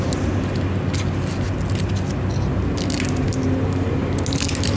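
A cheese wrapper crinkling and crackling as it is peeled open by hand: irregular sharp little crackles, coming in short clusters that grow busier in the second half.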